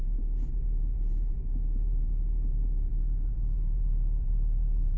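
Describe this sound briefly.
BMW M2's 3.0-litre twin-turbo straight-six idling steadily, heard from inside the cabin.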